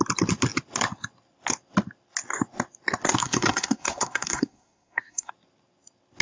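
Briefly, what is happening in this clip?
Computer keyboard typing: bursts of rapid keystrokes separated by short pauses.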